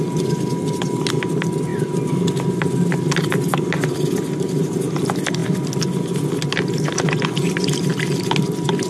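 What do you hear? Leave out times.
Brush scrubbing an old Husqvarna chainsaw's plastic housing parts in soapy water: a steady rasp of bristles with scattered clicks and light knocks as the parts are handled.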